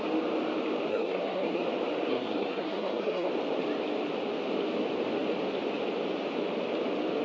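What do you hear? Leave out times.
Steady, loud outdoor noise picked up by a nest-camera microphone, even throughout, with no distinct calls or knocks.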